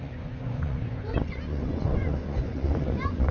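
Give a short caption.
Windy lakeside beach sound: wind rumbling on the microphone, with children's high-pitched voices calling out a few times in the background.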